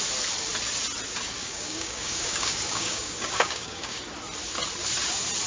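Noodles sizzling on a hot flat-top griddle as they are tossed and scraped with two metal spatulas. One sharp clink comes about three and a half seconds in.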